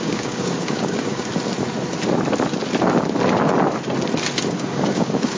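John Deere 948L skidder running under load as it drags a heavy disc harrow through rough ground, with the harrow's discs and frame clattering and knocking over the soil. Wind buffets the microphone.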